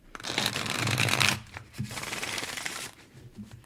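A tarot deck being shuffled by hand in two bursts of about a second each, with a short pause between them.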